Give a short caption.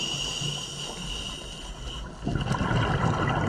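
Scuba regulator breathing underwater.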